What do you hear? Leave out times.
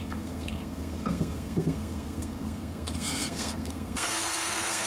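Silicone spatula stirring and scraping thick chocolate batter in a glass bowl, with faint clicks and soft wet scrapes.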